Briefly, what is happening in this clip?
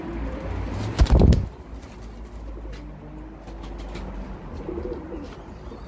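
Domestic pigeons in a loft.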